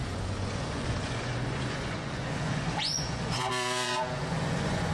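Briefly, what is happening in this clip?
Scania R730 V8 truck engine running with a steady low drone as the tractor unit approaches.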